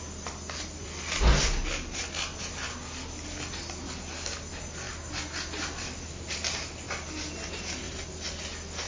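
Hand scissors snipping through stiff paper, with paper rustling and small clicks as a stencil shape is cut out; a louder low thump about one and a half seconds in. A steady low hum runs underneath.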